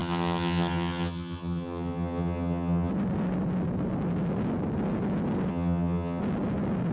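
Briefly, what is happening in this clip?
Heavy diesel truck engine.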